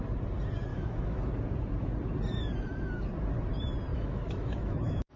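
A ginger kitten gives a few short, falling meows over a loud, steady low rumble of car noise. The rumble and meows cut off suddenly near the end.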